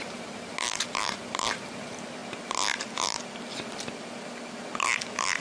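A fingertip strummed across the teeth of a plastic comb, giving short rasping zips: three in quick succession, then two, then two more. This is the comb sound that sets off a cat's lip-licking, gagging reaction.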